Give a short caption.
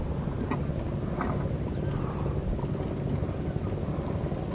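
A steady low rumble, with a few light clicks from the hooks of an artificial plug lure being worked free of a peacock bass's mouth.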